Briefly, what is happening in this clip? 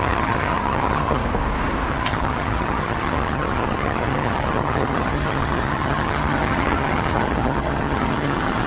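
City street traffic heard from a moving bicycle, with a heavy low rumble of wind on the microphone throughout.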